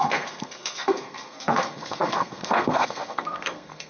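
Handling noise as bags and gear are loaded: irregular clicks, knocks and rustling, with louder clusters about halfway through and near the three-quarter mark.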